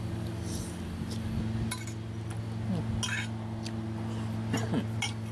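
A spoon clinking a few times against the inside of a thermos of soup while eating, the clinks spread over the second half, over a steady low hum.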